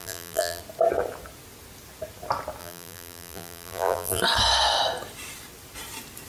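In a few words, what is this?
swallowing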